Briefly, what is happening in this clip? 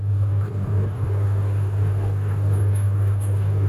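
Steady low hum of running aquarium equipment, such as an air pump or filter.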